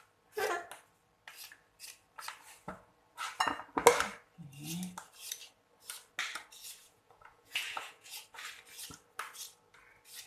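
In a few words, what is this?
vegetable peeler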